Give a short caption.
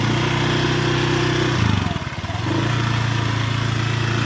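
Small motor scooter engine running. Its pitch drops and picks up again several times as the throttle is eased and opened, and in between it holds steady while riding along.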